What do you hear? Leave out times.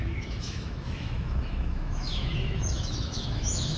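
Small birds chirping.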